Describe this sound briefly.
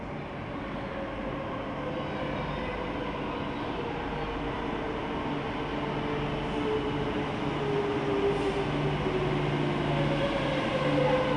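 Madrid Metro electric trains at an underground platform.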